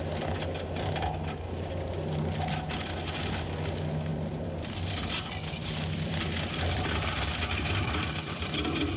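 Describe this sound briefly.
Bobcat T650 compact track loader running steadily under load with a Blue Diamond Severe Duty brush cutter, brush and saplings cracking and snapping as they are shredded, with sharp cracks scattered all through.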